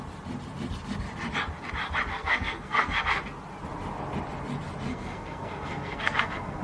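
A chef's knife slicing a tomato on a wooden cutting board: short sawing strokes through the skin with the blade knocking on the board. The strokes come in a quick run of about four a second around the middle, with one more cut later. A louder, brief noise comes right at the end.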